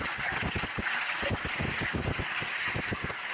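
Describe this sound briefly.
Raw broiler chicken pieces sizzling in hot oil in a kadai while a spatula turns them: a steady loud hiss.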